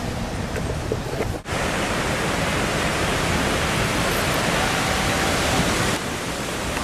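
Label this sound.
ambient noise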